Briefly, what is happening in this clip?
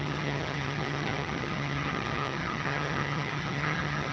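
Steady outdoor ambient noise: an even, unbroken wash with no distinct events.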